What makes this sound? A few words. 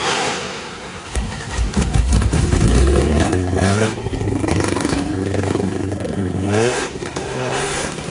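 car engine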